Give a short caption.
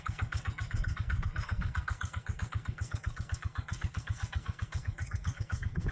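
Single-cylinder diesel engine of a two-wheel walking tractor running steadily under load while pulling a plow through dry soil.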